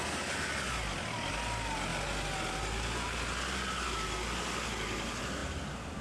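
Ford Ranger ute's engine revving up and down under load as it crawls over a rock ledge, with a faint whine that rises and falls with the revs.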